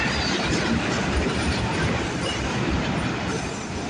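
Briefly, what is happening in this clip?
New York City subway train pulling into an underground station, its wheels clattering over the rail joints as it rolls past and slows, with the sound echoing off the station walls.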